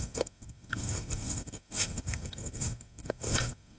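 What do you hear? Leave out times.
Small sharp clicks and light rubbing of a plastic carpet-gripper fastener being pressed by hand into a hole in a car floor mat.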